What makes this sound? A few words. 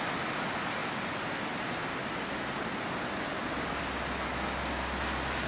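noise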